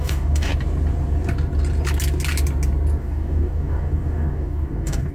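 Mercedes W124's four-cylinder M102 engine running, heard from inside the cabin as a steady low rumble with several sharp clicks, dying away at the very end. The car has a misfire that the owner puts down to a bad fuel pump.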